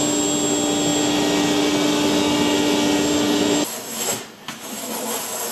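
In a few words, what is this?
hand plane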